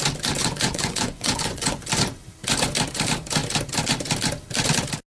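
Typewriter typing: a rapid run of keystrokes with a short break about halfway, cutting off abruptly shortly before the end.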